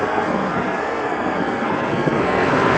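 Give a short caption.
Wind rushing over a camcorder's built-in microphone, swelling and easing in gusts.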